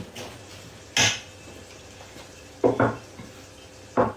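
Spoon stirring in a metal mixing bowl, knocking against its side: a few sharp clanks, the loudest about a second in, a quick pair near three seconds and one more near the end.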